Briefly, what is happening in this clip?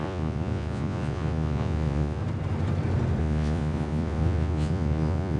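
Cabin sound of a GMC Syclone's turbocharged 4.3-litre V6 running steadily at low speed as the truck rolls slowly, a constant low engine drone.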